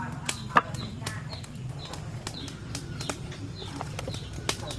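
Sharp clicks and taps of fresh chili peppers being handled and laid in a wicker basket, over a steady low hum. A bird gives short falling chirps over and over in the background.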